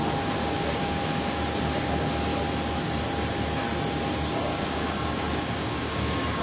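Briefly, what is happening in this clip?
Steady mechanical air noise, like running ventilation fans, with a few faint steady tones held over it.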